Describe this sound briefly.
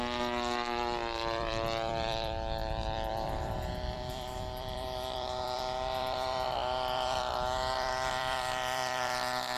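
Hawker Hurricane's propeller engine running as the aircraft flies overhead.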